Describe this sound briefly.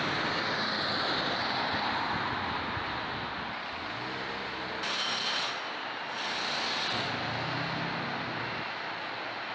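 Road traffic of cars, vans and buses passing on a busy multi-lane junction, a steady rush of tyres and engines.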